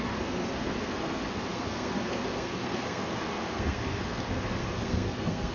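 Heavy wind-driven rain and strong storm wind of a violent thunderstorm: a dense, steady rush with a low, uneven rumble underneath.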